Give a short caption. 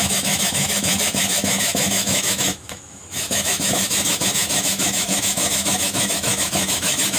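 Coconut flesh being grated by hand on a long flat metal grater: a steady run of rapid rasping strokes, broken by a few short pauses.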